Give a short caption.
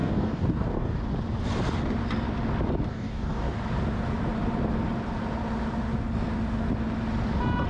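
Crab boat's engine running steadily with a constant low hum, wind buffeting the microphone.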